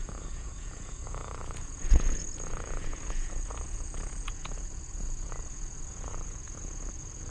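Steady high-pitched insect chorus, with one loud low thump about two seconds in and a few faint clicks.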